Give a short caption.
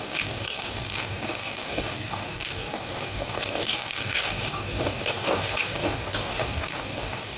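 Crunching bites and chewing of crisp fried papad eaten with rice.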